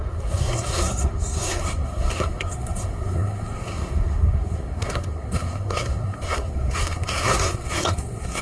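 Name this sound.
RC crawler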